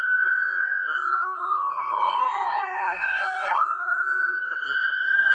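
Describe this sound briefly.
Emergency vehicle siren on a slow wail that sweeps down and back up.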